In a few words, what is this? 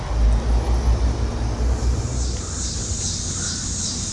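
insect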